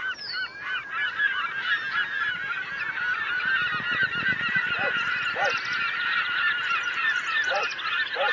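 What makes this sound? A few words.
gull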